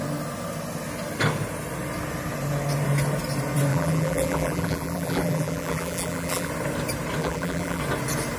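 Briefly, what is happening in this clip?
Komatsu hydraulic excavator's diesel engine running steadily while the bucket digs into soil and roots.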